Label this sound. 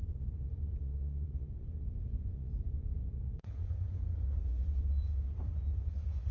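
ferry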